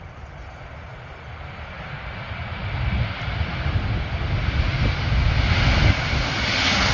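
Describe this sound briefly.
Jet engines of a KLM Airbus A330 at takeoff thrust during its takeoff roll.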